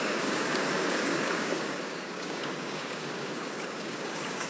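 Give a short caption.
Fast-flowing river rushing over stones in broken white water, a steady wash of water noise.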